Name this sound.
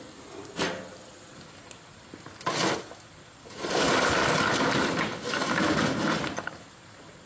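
gravel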